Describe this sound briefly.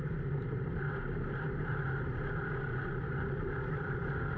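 Ford Crown Victoria race car's V8 running hard at high revs, heard from inside the cabin, with loud road and body noise.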